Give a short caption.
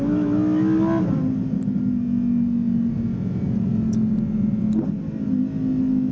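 Lamborghini Huracán Evo's naturally aspirated V10, heard from inside the cabin, pulling up through the revs several times with sudden breaks at each gear change.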